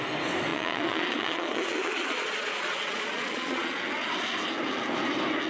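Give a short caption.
An F-35C Lightning II's single Pratt & Whitney F135 afterburning turbofan makes a loud, steady rush of jet noise as the jet flies past in a steep banked turn.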